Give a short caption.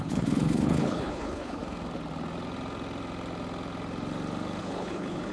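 Westinghouse iGen4500 inverter generator's single-cylinder four-stroke gas engine just started on the push-button electric start.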